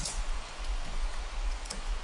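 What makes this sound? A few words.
keyboard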